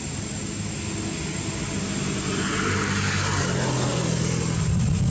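Engine drone passing by: steady low engine hum with a rushing noise that swells to its loudest about three seconds in, then eases off.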